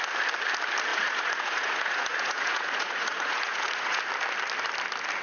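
Large audience applauding: dense, steady clapping.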